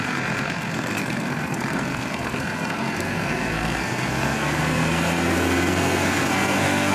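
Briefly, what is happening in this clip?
An engine running close by, its pitch rising, holding and falling in two long spells.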